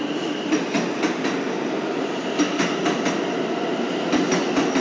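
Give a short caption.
R160B subway train pulling out of the station: a stepped electric propulsion whine as it starts.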